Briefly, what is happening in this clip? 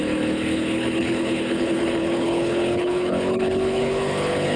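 Street stock race car's engine heard from inside its cockpit at racing speed.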